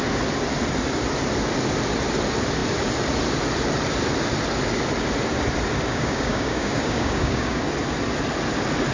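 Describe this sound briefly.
Waterfall and whitewater rapids rushing: a steady, loud wash of falling and churning water.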